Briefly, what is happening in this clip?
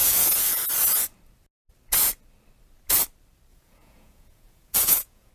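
Aerosol can spraying.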